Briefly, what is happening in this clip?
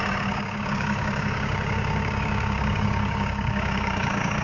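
A heavy engine idling steadily and evenly, like a diesel truck at idle.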